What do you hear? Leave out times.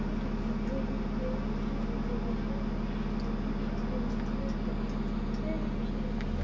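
Steady low drone of a double-decker bus's diesel engine heard from inside on the upper deck.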